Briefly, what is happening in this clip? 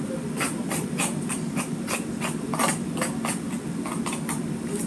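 Small plastic fork scraping and tapping in the plastic tray of a DIY candy kit, pushing soft candy paste into the moulds: many short, irregular scratches and clicks over a low steady hum.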